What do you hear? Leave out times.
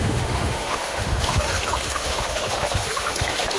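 River water flowing with a steady rush, broken by several sudden cuts. There are occasional low thuds.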